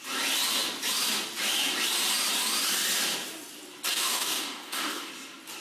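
Tamiya TB02D electric RC drift car: its motor whines in throttle bursts while its tyres scrub and slide on a smooth tiled floor. There is one long burst lasting about three seconds, then a shorter one about three and a half seconds in.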